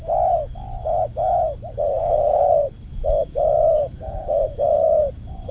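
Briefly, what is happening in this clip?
Spotted doves cooing in a dense, rapid run of short, closely spaced notes, two rival birds calling as they face off.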